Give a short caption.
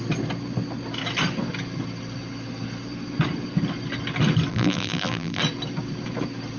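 Komatsu PC75UU mini excavator's diesel engine running steadily while its bucket scrapes and knocks against soil and rock.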